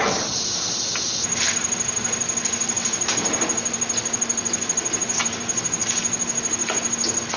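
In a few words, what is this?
insects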